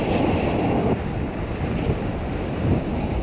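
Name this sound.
wind noise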